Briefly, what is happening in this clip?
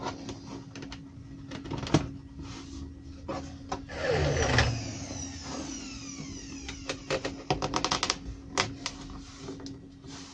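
Light knocks and clicks of thin tulipwood beading strips being handled and pressed into the rebate of a door frame, over a steady low hum.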